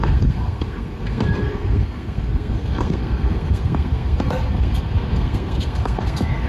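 Tennis ball being hit with rackets and bouncing on the court during a rally: a string of sharp, irregular pocks about a second or so apart, the loudest nearly four and a half seconds in.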